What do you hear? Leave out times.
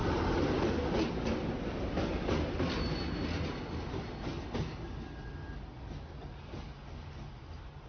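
ChME3 diesel shunting locomotive running light past on its own.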